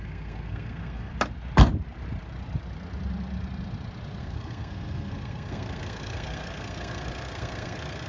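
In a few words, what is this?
truck engine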